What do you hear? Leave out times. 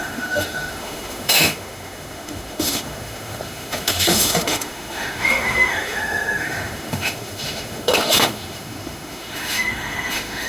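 Chickens calling, with a rooster crowing, in three spells of wavering calls.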